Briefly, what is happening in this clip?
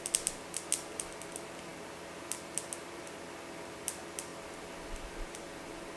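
A gas torch burning a plastic wiring-harness connector.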